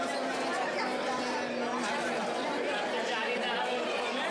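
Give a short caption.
A crowd of party guests talking at once: a steady din of overlapping conversation with no single voice clear, a few voices rising above it now and then.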